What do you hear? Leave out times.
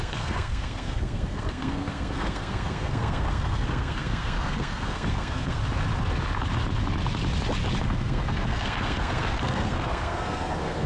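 Wind buffeting a GoPro's microphone during an e-bike ride, with the tyres crunching and rattling over a gravel road.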